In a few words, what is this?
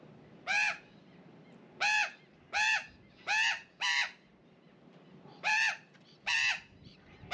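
magpie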